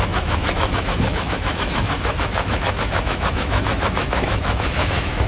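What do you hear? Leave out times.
Cloth rag rubbed back and forth over the scraped bare-steel inspection area of a pipe to clean it with solvent: faint, quick, even rubbing strokes over a low steady hum.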